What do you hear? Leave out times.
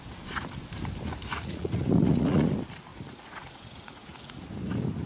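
Hoofbeats of a Holsteiner gelding cantering on a lunge line over dry, dusty turf: dull thuds of the hooves striking the ground, with light clicks and scuffs.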